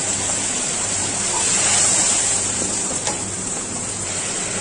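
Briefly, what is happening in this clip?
Onions and spice paste sizzling as they fry in oil in a pan.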